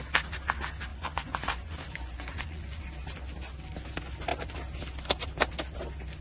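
Puppy suckling at its mother's teat: irregular small wet clicks and smacks, a few sharper ones, over a steady low hum.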